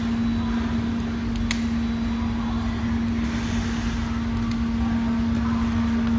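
Steady hum of running factory machinery: one even tone held over a low rumble. A few faint clicks of small plastic containers being set down.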